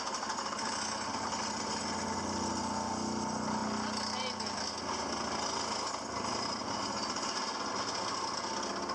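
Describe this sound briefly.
Excavator-mounted vibratory pile hammer driving a steel pipe pile, a loud, steady, fast vibration.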